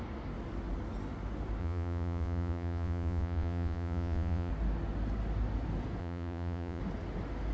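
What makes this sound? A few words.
ambient noise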